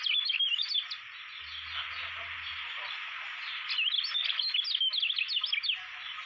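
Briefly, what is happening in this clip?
A caged white-eye (kecial kuning) singing in bursts of rapid, high twittering.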